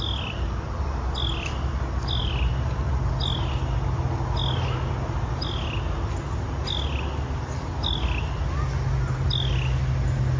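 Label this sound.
animal call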